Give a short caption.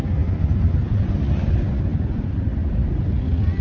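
Steady engine drone and road noise from a small vehicle riding through city street traffic, with a constant low hum and no clear rise or fall in speed.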